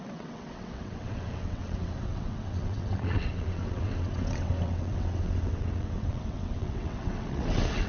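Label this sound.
motor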